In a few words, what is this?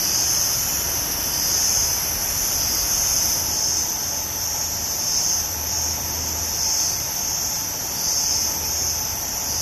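insect chorus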